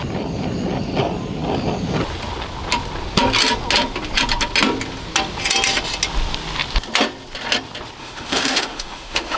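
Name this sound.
gas torch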